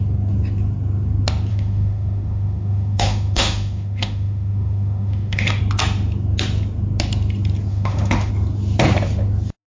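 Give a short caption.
Hard plastic handled by hand: scattered clicks, taps and short crinkles as a train-shaped plastic stationery toy and its clear plastic box are turned over, over a steady low hum.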